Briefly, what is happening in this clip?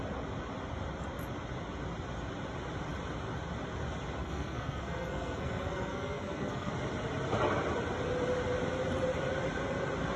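EP2D DC electric multiple unit running past on the tracks below, a steady rumble of wheels and running gear.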